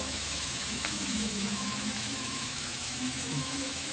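Masala-coated fish pieces shallow-frying in oil in a non-stick pan, sizzling steadily.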